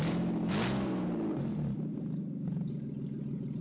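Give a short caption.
BMW E36 323i Touring's 2.5-litre M52 straight-six idling steadily.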